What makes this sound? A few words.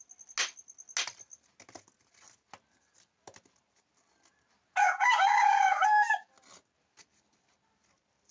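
rooster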